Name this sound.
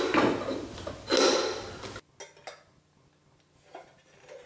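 lamphouse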